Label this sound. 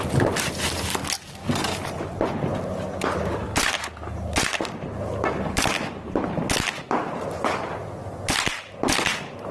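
rifle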